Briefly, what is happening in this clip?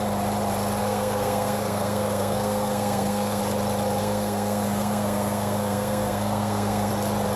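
Gas walk-behind lawn mower engine running at a steady speed while cutting grass: a loud, even hum that does not change.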